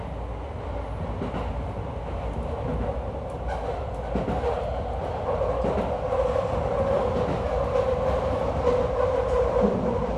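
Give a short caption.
Sotetsu Main Line commuter train running, heard from the driver's cab: a steady rumble from the running gear, with wheels clicking over rail joints now and then.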